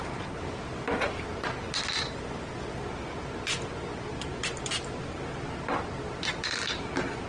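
Light, scattered clicks and taps of a paintbrush and small supplies against a plastic watercolour palette and tabletop, about ten in all and unevenly spaced, a few with a short hissy tail.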